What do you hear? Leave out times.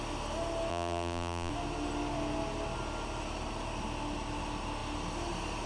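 A steady mechanical whirring hum from a running machine, such as a shop air compressor or vacuum.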